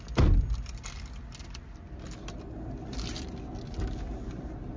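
A heavy thud about half a second in, typical of a pickup truck's door being shut, followed by the steady low rumble of the truck running, with a few light clicks and rattles.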